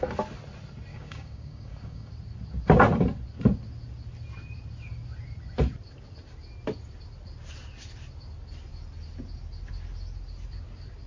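Thin wooden poles knocking and clattering against each other as they are handled and laid across a pole frame: a clatter at the start and another about two and a half seconds in, then a few single knocks. A steady high insect drone runs underneath.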